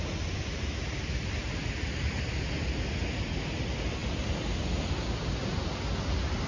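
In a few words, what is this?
waterfall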